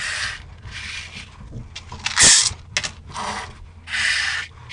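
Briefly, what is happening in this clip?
Hard plastic numbered draw balls being handled.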